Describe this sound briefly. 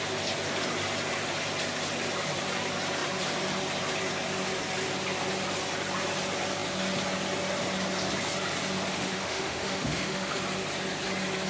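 Goldfish tank aeration running: air bubbling up through sponge filters and air stones over a steady hum from the air pumps.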